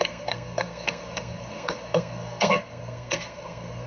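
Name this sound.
door chime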